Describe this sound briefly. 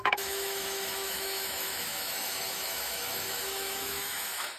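Cordless drill running steadily into the wooden rail of a bunk-bed frame: a couple of sharp clicks.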